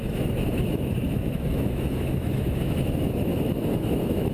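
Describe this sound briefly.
Steady wind rush on the microphone of a camera mounted on a moving car, with the car's engine and tyre noise underneath.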